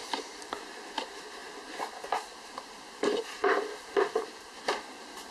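Cardboard retail box of a Samsung Galaxy Nexus phone being handled and opened, the lid lifted off: scattered light taps and scrapes of card, the loudest a few sharp knocks between about two and a half and four seconds in.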